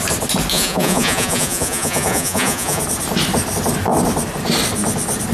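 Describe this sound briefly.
Marker pen writing on a whiteboard: a run of short, irregular rubbing strokes as words are written out by hand.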